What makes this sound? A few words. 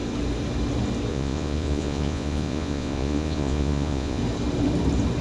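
background noise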